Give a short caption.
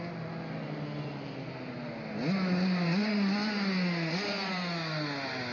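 Racing karts' Rotax DD2 125cc two-stroke engines, one or more at a time, screaming past, the pitch climbing and dropping over and over with throttle and braking through the corners.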